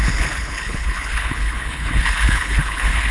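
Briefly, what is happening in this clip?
Wind buffeting the microphone during a fast downhill run on snow, with a steady hiss and scrape of edges sliding over hard-packed snow.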